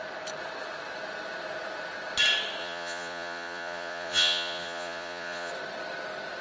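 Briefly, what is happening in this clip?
Hand hammer striking a steel workpiece held in tongs on an anvil while forging a chisel, with sharp ringing metallic blows. A couple of separate blows come first.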